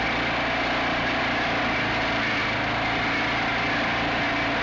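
ATV engine running at a steady speed while the four-wheeler rides across the pasture.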